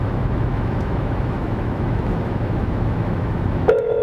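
Steady low road noise inside a car cabin. About four seconds in, a phone on speaker starts a steady ringback tone as an outgoing call rings out, in the usual pattern of two seconds on and four off.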